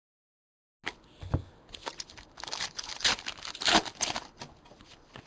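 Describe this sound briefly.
2011-12 Panini NBA Hoops trading cards being flipped through by hand while a foil card pack is torn open.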